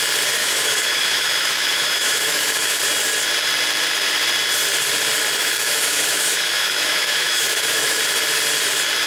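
Belt grinder running steadily with a constant motor whine, while a welded steel scabbard piece is pressed against the abrasive belt in repeated passes. The high grinding hiss swells and eases as the steel goes onto the belt and comes off.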